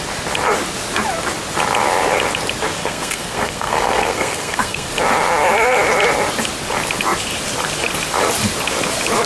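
Newborn Labrador retriever puppies squeaking and whining while they nurse: several short, wavering calls, with small suckling clicks scattered between them.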